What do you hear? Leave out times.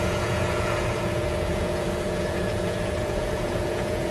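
Heavy truck engines running, a steady low drone with an even hum.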